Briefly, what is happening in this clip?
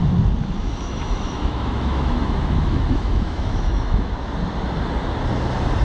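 City road traffic.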